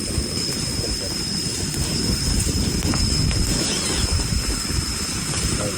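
A faint, steady high-pitched insect trill over quiet outdoor background noise, stopping about five and a half seconds in, with a single sharp click about two and a half seconds in.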